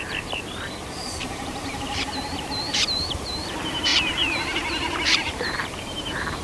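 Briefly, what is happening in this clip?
Wetland ambience full of bird calls: many short sharp chirps and fluttering twitters.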